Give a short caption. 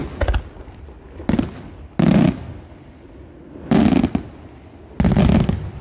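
Aerial firework shells bursting: about a dozen sharp bangs.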